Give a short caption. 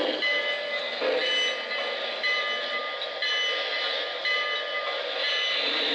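Rail-Sounds steam effects from a Lionel O-gauge NYC Commodore Vanderbilt J1e Hudson standing still.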